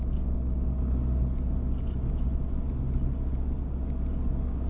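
Motorhome's engine and tyres heard from inside the cab while driving on a wet road: a steady low engine hum under an even hiss of road noise.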